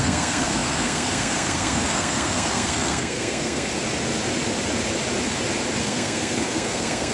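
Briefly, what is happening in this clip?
A small hillside waterfall pouring down a rock face: a loud, steady rush of falling and splashing water.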